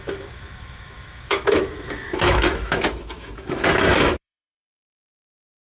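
A run of irregular sharp knocks and clunks, several in quick pairs, loudest about two and a half seconds in, that cuts off abruptly into silence.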